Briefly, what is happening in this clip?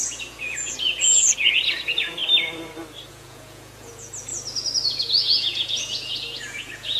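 Birdsong.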